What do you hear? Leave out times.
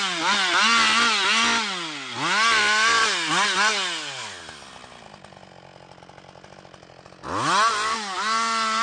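Husqvarna 560 XP two-stroke chainsaw revving up and down over and over, each rise a short burst of throttle as it cuts branches off a fallen tree.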